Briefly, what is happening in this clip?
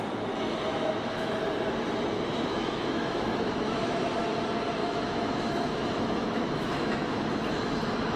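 New York City subway train running, loud and steady.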